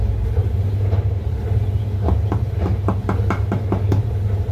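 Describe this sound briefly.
Bricklaying by hand.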